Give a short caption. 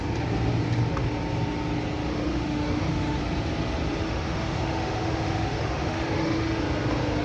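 Steady mechanical hum with an even background noise and a held droning tone, like running machinery.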